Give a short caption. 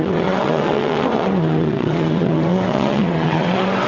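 Side-by-side UTV engine revving up and down as the machine drives close past.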